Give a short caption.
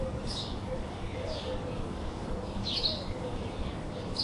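Birds chirping.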